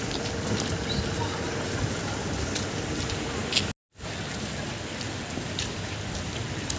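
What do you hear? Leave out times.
Steady rain falling, an even hiss with a few light ticks.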